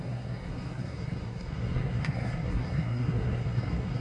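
Tractor engine running steadily as the tractor drives across a field, heard from inside the cab: a dense low rumble that grows slightly louder, with a faint high whine. A single light click comes about two seconds in.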